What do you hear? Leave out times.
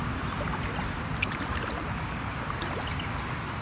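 Water trickling and sloshing around a kayak's hull as it moves along the creek, with scattered paddle splashes and knocks.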